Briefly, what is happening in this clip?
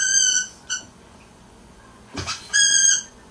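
A corgi whining in short, high, steady-pitched cries, five in all, three longer and louder than the others.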